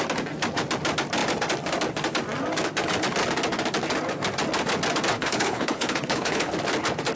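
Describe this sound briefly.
Modified car exhausts on hard-revved engines, the pitch rising and falling with bangs as flames shoot from the tailpipes.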